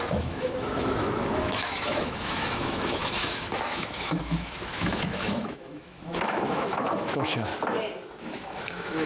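Rustling, rubbing and knocks on wood as a long-handled landing net is worked up against a wooden wall ledge to catch a sparrowhawk, with a sharp knock about six and a half seconds in.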